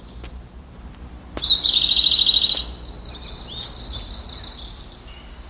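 A songbird singing: a loud, rapid, high trill about one and a half seconds in, lasting about a second, followed by fainter, shorter chirps.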